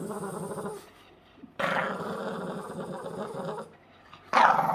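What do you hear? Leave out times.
Boston terrier growling in play.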